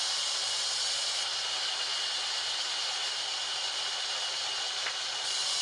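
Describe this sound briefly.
Sawmill vertical band saw running and ripping a long timber plank.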